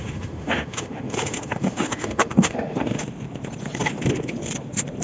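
Light scattered clicks and taps of stone tile work, with one sharp knock about two and a half seconds in, as Miracema stone slabs are set on adhesive mortar.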